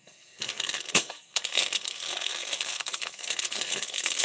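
Plastic packaging crinkling and rustling as a small gear pouch is unwrapped and handled, with one sharp knock about a second in.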